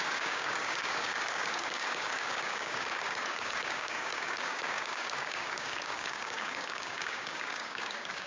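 Audience applauding, many hands clapping at once; the applause begins to die down near the end.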